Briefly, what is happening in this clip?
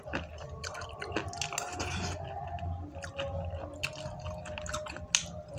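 A person chewing and slurping spicy chicken noodles close to the microphone, with many irregular wet smacks and clicks.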